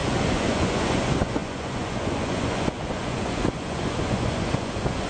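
Sea surf churning into foaming white water, with wind buffeting the microphone.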